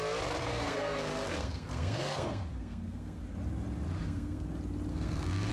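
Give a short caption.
Formula Offroad unlimited-class buggy's engine revving hard over and over, its pitch rising and falling as the tyres dig and spray dirt on a steep climb.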